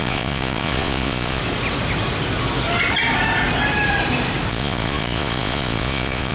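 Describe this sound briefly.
Birds chirping and calling over a steady low background rumble.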